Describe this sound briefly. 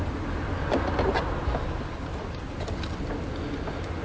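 Hands handling and routing silicone vacuum hoses among engine-bay parts: scattered light clicks, knocks and rustling.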